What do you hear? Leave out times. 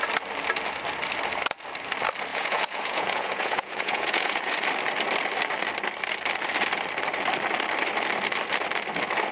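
Heavy rain pelting a car's windshield and body, heard from inside the car.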